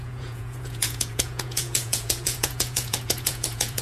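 Craft Smart paint pen being shaken, its mixing ball rattling inside in quick, even clicks, about six a second, starting about a second in.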